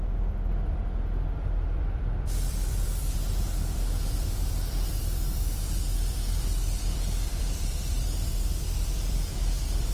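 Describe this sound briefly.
Gravity-feed air spray gun hissing as primer is sprayed onto a car bonnet, in long passes that stop briefly when the trigger is let off, a few times through, over a steady low hum.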